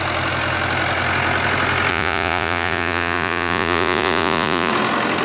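Tractor engine running steadily as it pulls a peanut digger through the soil, lifting the plants; the sound swells a little in the middle.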